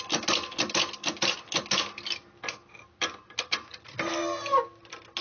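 Hand pump of a 12-ton hydraulic shop press being worked, a quick run of sharp clicks about five a second, as it presses a bearing off a Shopsmith Mark V drive sleeve. The clicks thin out after about two seconds, and a short falling squeal comes about four seconds in.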